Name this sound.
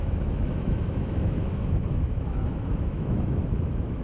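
motorcycle wind noise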